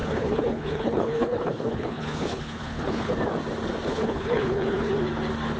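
Steady low drone of a boat's engine, with wind buffeting the microphone.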